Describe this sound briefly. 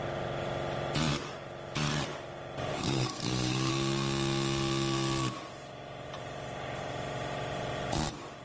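Angle grinder cutting steel in the stump grinder's pillar bearing housing, starting and stopping in several short runs.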